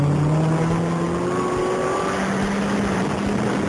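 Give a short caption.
Sport motorcycle engine heard from on board at track speed, with heavy wind rush over the microphone.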